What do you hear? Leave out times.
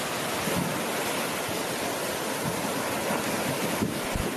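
Ocean surf breaking and washing onto a sandy beach in a steady rush that swells and eases, with wind buffeting the microphone in a couple of brief low thumps.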